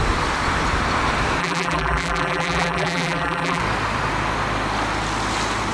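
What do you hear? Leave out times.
Steady outdoor rushing noise, like distant traffic.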